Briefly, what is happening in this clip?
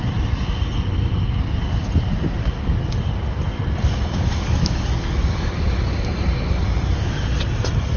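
Steady low outdoor rumble and hiss with no distinct events.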